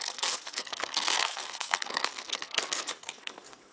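Foil wrapper of a 2010 Bowman Chrome baseball card pack crinkling as it is handled and torn open. The crackling stops about three seconds in.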